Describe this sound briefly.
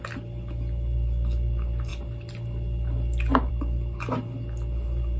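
Eating by hand: chewing and the squish of grilled chicken being pulled apart with the fingers.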